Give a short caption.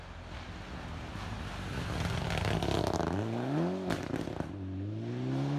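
Rally car accelerating hard along a stage, its engine note climbing and dropping several times as it shifts up, loudest as it comes closest, with a couple of sharp cracks.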